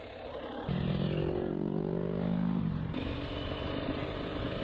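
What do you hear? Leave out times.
2019 KTM 300 XC-W TPI single-cylinder two-stroke dirt-bike engine revving up and down repeatedly as the bike is ridden along a rough trail, with clatter from the bike over the ground.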